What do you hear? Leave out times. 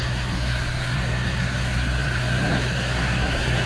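Engine of a ride-on miniature railway locomotive idling steadily.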